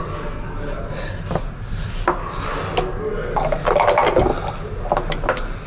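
Backgammon checkers clicked down on the board, then dice shaken in a dice cup and thrown onto the board: a quick cluster of rattling clicks a little past halfway, with a few more clicks after it.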